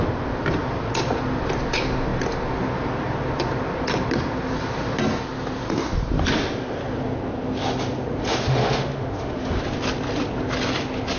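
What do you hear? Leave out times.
Scattered clicks and knocks of food being handled and packed at a hot dog stand.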